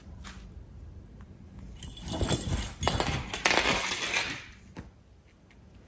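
Cats scrambling on a felt play mat: a burst of rustling and scratching of the mat's fabric starts about halfway in and lasts around two and a half seconds.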